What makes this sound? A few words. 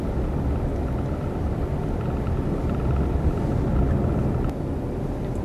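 car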